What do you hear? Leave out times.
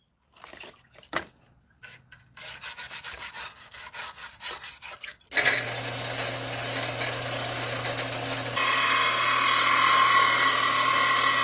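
Scattered clicks and short scraping sounds of hand work.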